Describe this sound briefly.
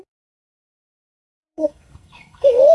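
Spotted dove (derkuku) cooing.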